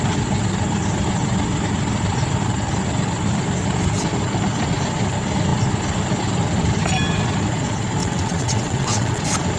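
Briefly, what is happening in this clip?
A steady low hum.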